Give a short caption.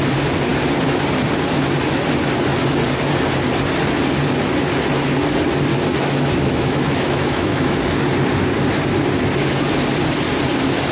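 Heavy rain falling in a steady downpour, an even, unbroken hiss of water.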